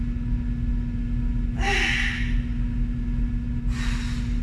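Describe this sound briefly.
A woman breathing hard through exertion.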